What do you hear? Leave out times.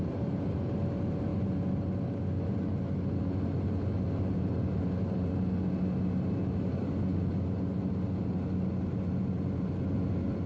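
Single-engine propeller floatplane in cruise: a loud, steady drone of engine and propeller with a constant low hum.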